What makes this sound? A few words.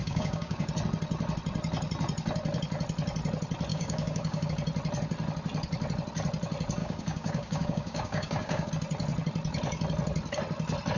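stationary engine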